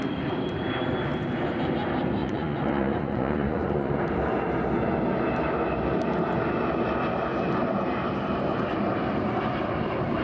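KC-135R Stratotanker flying low overhead on its four CFM F108 turbofan engines: steady, loud jet noise with a faint high whine in it.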